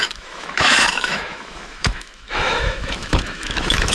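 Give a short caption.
Metal ice-climbing hardware jangling and clinking, with several sharp knocks and scrapes of climbing gear on ice.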